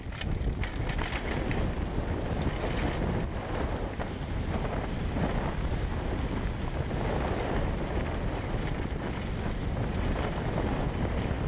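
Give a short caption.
Wind buffeting a helmet-mounted camera's microphone together with tyre rumble and rattling from a mountain bike speeding down a gravel trail.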